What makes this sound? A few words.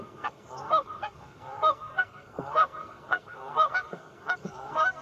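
goose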